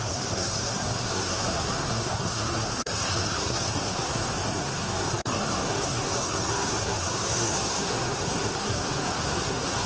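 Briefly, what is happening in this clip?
Jet engines of the Indonesian presidential aircraft running steadily on the ground: a constant rushing noise with a faint steady whine.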